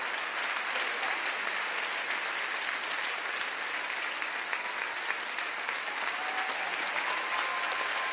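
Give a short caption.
Theatre audience applauding steadily at a curtain call, with a few short calls from the crowd rising over it.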